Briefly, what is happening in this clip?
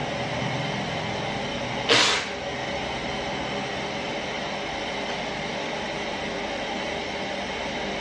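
A steady rushing, rumbling background noise.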